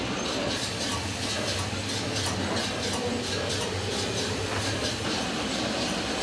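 Toilet paper production line running: a steady machine hum with regular, rapid clicking, about three clicks a second.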